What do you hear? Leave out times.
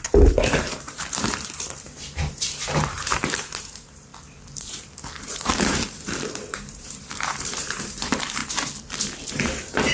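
Thick pink slime with small beads mixed in being stretched, folded and squeezed by hand.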